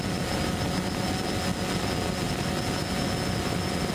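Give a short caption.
DJI Phantom 2 quadcopter's four T-Motor MN2214 motors and propellers in flight, heard from the GoPro slung beneath it: a loud, steady buzz whose pitch shifts slightly now and then as the motor speeds change.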